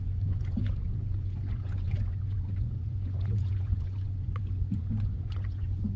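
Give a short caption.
A steady low hum on a fishing boat.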